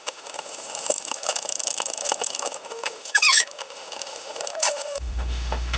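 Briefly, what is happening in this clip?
Screws being driven into wood by hand with a screwdriver: rapid clicking and scratchy scraping that comes in bursts.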